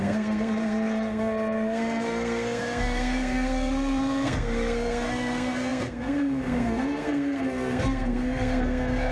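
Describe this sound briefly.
Honda Civic EG race car's naturally aspirated 1.6-litre four-cylinder engine at high revs, heard from inside the cockpit. The pitch stays high, with quick dips and wobbles several times as the driver changes gear and lifts off.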